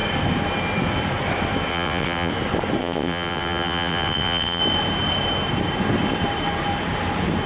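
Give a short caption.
Steady low rumble and drone of a large container ship's machinery as it passes close by, with a faint high whine that comes and goes.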